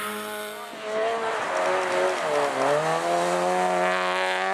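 Olsbergs MSE Supercar Lites rallycross car's engine revving hard as the car slides on snow. The revs dip about halfway through, then climb and hold.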